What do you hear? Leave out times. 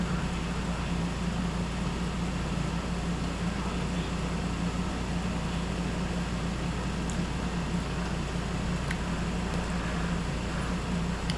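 Window air conditioner running with a steady hum and rushing fan noise. A few faint clicks and taps from eating with a fork off a paper plate are heard now and then.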